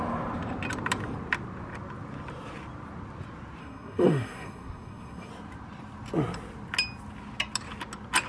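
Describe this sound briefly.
Steel combination spanner clicking and clinking on the CF Moto 450MT's lower rear-shock mounting bolt as it is tightened in the lowering position, with scrapes as the spanner is repositioned.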